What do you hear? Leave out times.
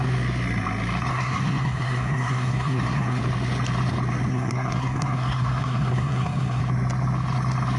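Diesel engine of heavy earth-moving equipment running at a steady speed. After a brief dropout late on, the engine note wavers up and down as it works.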